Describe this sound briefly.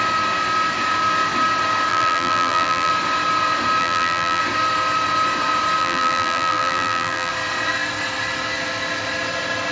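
Chinese-made CNC lathe running its program, the spindle and feed drives giving a steady whine of several tones over a low hum. The tool is making its first roughing passes in air above undersized stock, so there is no cutting sound.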